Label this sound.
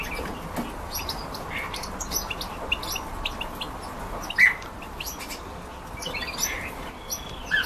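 finch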